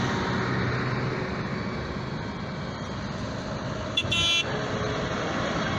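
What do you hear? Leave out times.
Diesel engines of a line of tractors running as they drive past one after another.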